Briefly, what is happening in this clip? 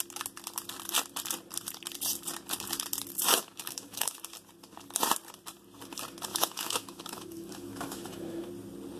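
Foil wrapper of a Panini football trading-card pack being torn open and crinkled by hand, with irregular crackling throughout.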